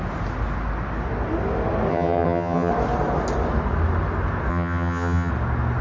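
A motor vehicle's engine, pulling up in a rising drone about one and a half seconds in and then settling into a low rumble, over steady outdoor background noise. A faint tick about three and a half seconds in.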